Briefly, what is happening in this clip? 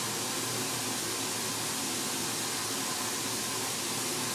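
Laboratory shotcrete spray nozzle (Sika MiniShot) spraying mortar with compressed air: a steady hiss.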